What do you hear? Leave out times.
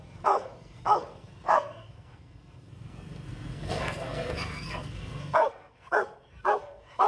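Rottweiler barking in runs of loud, repeated barks.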